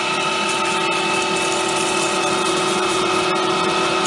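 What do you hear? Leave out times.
Bosch electric meat grinder running under load, its motor giving a steady whine as it grinds a soft object through the perforated plate.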